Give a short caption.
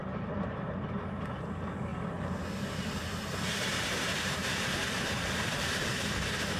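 A steady low mechanical rumble from running machinery.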